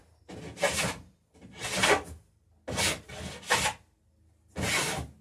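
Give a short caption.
Hand plane shaving the edge of a wooden plank to bevel it.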